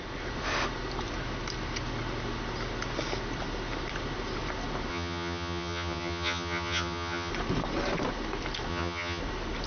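A person chewing a mouthful of pasta close to the microphone, with scattered small clicks and a couple of louder moments, a little after half a second in and about seven and a half seconds in.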